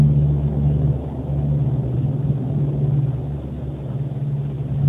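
A group of C-130 Hercules transports flying over, their four-engine turboprops making a steady low drone that swells and eases slightly.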